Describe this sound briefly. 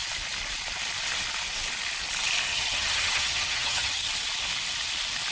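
Fish frying in bubbling oil in a pan over a wood fire: a steady sizzling hiss.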